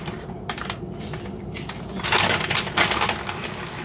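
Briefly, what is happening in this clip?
Shredded cheese shaken out of a plastic bag onto parchment paper: crinkling of the bag and the light rustle of the shreds landing on the paper, in three bouts with quieter gaps between.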